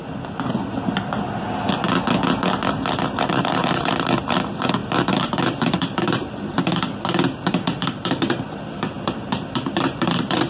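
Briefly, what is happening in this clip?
A plastic drink bottle tapped and scraped to make sounds: a dense run of scratchy taps.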